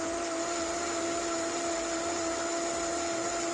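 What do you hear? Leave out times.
Vitamix blender motor running on high, crushing ice into a frozen drink, with a steady whine.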